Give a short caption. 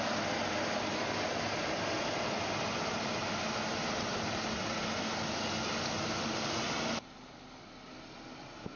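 Heavy snow-clearing machine's engine running close by.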